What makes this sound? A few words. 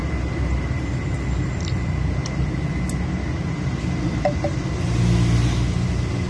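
rumble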